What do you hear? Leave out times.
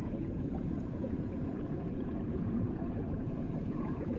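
Steady, muffled low rumble of bathwater heard through a microphone submerged in the tub.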